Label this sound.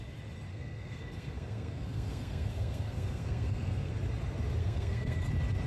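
freight train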